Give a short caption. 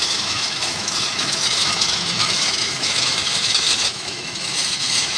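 Homemade friction stir welding machine running with a steady, rattling mechanical noise while its vise carriage is hand-cranked along the feed screw.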